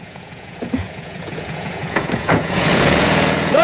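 Car engine running and pulling away, with engine and road noise swelling about two seconds in, and a short arching pitched sound near the end.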